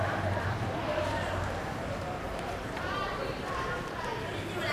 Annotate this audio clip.
collab-20220510 PistesRoquetes Transit Humans Football Nice Complex
Urban Ambience Recording in collab with La Guineueta High School, Barcelona, April-May 2022. Using a Zoom H-1 Recorder.
Complex, Football, Humans, Nice, Transit